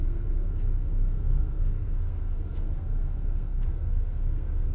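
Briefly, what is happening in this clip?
Low, steady rumble of a Class 648 diesel multiple unit, heard from its driver's cab.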